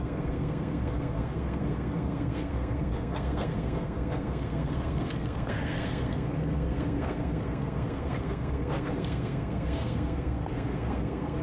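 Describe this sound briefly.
Fine fountain-pen nib of a Penbbs 355 writing cursive on lined notebook paper: faint, continuous light scratching of pen strokes.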